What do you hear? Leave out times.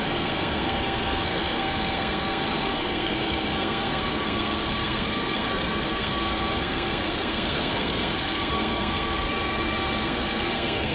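Loud cabin noise of a turbine helicopter in flight: a steady rushing drone with several high, steady whining tones from the turbine on top.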